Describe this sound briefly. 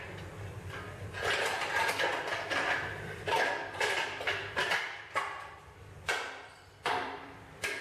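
Experimental noise performance: a run of sharp struck hits, each ringing out briefly.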